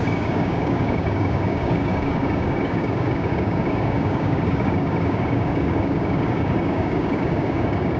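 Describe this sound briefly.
Class 31 diesel-electric locomotive idling close by, a steady low engine din with a thin high whine held over it.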